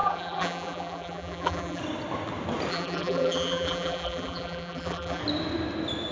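Badminton court sounds in a large echoing hall: many short high squeaks of sports shoes on the court floor and a few sharp racket hits of shuttlecocks, with a loud call from a player right at the start and voices in the background.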